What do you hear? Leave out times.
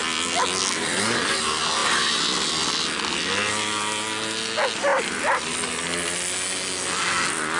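A pack of vintage motocross motorcycles racing, several engines overlapping as they rev up and down through the gears and corners.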